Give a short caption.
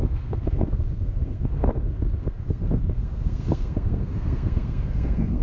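Strong wind buffeting the microphone, a heavy low rumble with irregular gusts, over waves washing against rocks.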